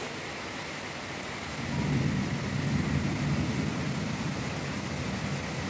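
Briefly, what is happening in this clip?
Steady rain.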